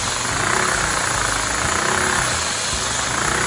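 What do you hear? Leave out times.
Vacuum cleaner running, sucking air through a LEGO inline four-cylinder vacuum engine to drive it, with the clatter of the engine's plastic parts.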